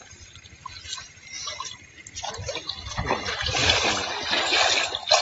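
Shallow river water splashing and trickling around men wading and hauling in a fishing net; faint at first, busier and louder from about halfway through.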